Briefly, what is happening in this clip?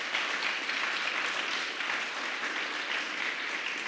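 Audience applauding.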